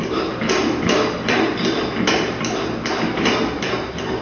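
Chrome steel pole extension being hand-screwed into its threaded base: a run of short metallic clicks, about two or three a second, as the threads turn.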